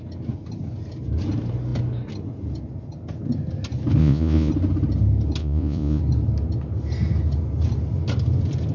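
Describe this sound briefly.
A car's engine and road rumble heard from inside the cabin while driving.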